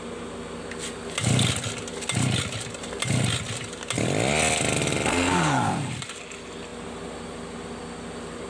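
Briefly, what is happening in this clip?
Freshly started two-stroke brush cutter engine idling, its throttle blipped several times.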